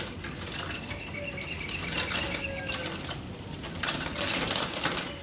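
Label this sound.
bird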